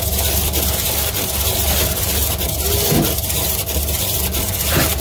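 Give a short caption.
Turntable spinning a freshly poured acrylic paint tile, a steady low whir with a few faint clicks.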